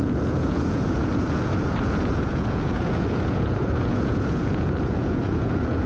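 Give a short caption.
Motorcycle cruising steadily down a highway: a constant engine note, mixed with wind rushing hard over the action camera's microphone.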